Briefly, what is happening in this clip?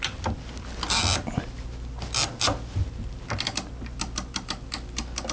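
Scattered light clicks and taps from hands handling a fishing reel and line on a linewinder while the line is threaded around the level wind and tied on.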